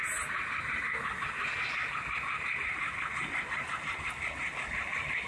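Diesel engine sound from a model diesel locomotive's sound unit, running steadily with a fast, even throb through its tiny speaker as the train passes.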